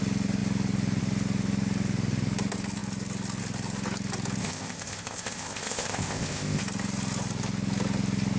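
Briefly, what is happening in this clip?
Small engine-driven water pump running steadily, feeding a Gold Hog Mini sluice box through its hose.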